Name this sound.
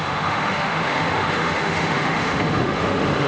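jet engine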